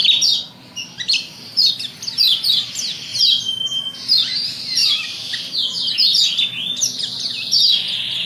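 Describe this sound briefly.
A male Lombok white-eye (pleci lombok) singing in full voice: rapid, high, twittering chirps strung into long continuous phrases.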